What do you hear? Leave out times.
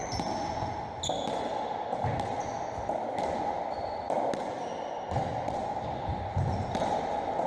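A racketball rally on a squash court.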